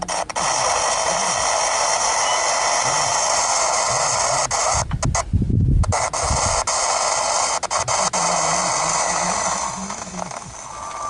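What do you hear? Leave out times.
Hiss and crackle from a portable TV's speaker tuned to a weak, fading analogue TV sound signal from a distant station, with faint broadcast audio breaking through now and then.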